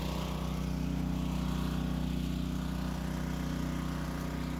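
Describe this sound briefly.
Small gasoline engine of a portable water pump running steadily, pumping rainwater out of a freshly dug pond through its suction hose.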